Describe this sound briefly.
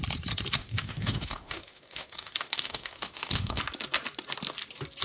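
Foil wrapper of a Pokémon trading card booster pack crinkling and tearing as it is pulled open by hand, a dense run of crackles.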